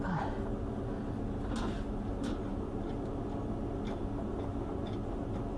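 Light metallic clicks and knocks, the sharpest about one and a half seconds in, as a Tormach mill's Y-axis ball screw is turned and worked by hand inside the machine's base, over a steady low hum.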